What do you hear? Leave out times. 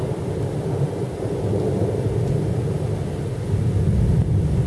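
Thunder rolling during a severe thunderstorm, with rain.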